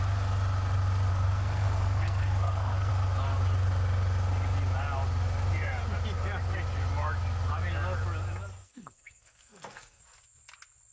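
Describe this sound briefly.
Steady low drone of a vehicle's running engine heard from inside the cab.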